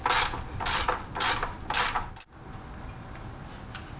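Ratchet wrench with a 24 mm socket clicking in short, even strokes about half a second apart, four times, as it loosens a fitting on the engine's valve cover, then stopping about two and a half seconds in.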